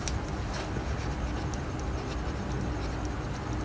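Felt-tip marker writing on paper: faint, short, irregular scratches of the pen strokes over a low steady background hum.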